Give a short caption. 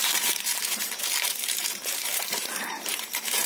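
Torn corrugated cardboard packaging being pulled apart and crumpled by hand: a dense, irregular run of crackling and crinkling.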